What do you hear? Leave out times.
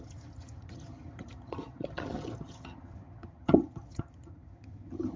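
Wooden spoon scraping and knocking against a metal pot and a wooden bowl while scooping thick cooked jam.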